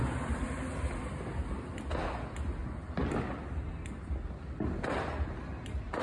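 Firework bangs and pops going off one after another with echoes: a few spaced bangs, then a pair and a quick run of pops near the end, over a steady low rumble.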